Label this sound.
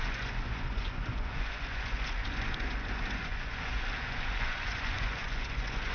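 wind noise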